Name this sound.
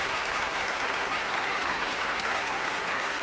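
applause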